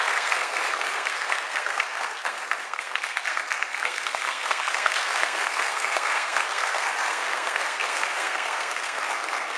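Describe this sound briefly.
Audience applause, dense and steady.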